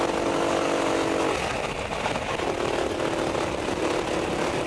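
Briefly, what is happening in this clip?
Racing kart engine at high revs, heard from on board.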